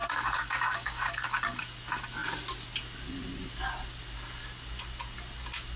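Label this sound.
screws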